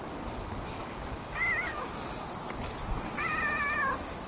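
Cat meowing while being petted: a short meow about one and a half seconds in, then a longer, steadier meow about three and a half seconds in.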